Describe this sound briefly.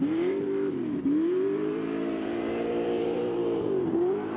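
The 6.0-litre LS2 V8 in a 1989 Nissan 240SX (S13), breathing through long-tube headers, revs up and falls back over and over while the car drifts.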